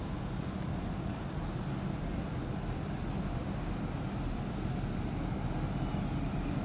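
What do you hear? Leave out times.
Steady low rumble of ship engines on the harbour water, from a passing container ship and a harbour tug.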